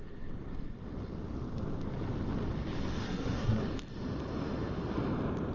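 Long steady rush of breath blown through a zinc waste-pipe blow tube onto hot embers to relight a low campfire, with a brief dip about four seconds in.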